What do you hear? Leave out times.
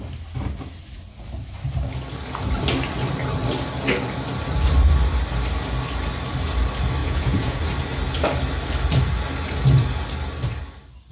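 Kitchen tap running into a sink.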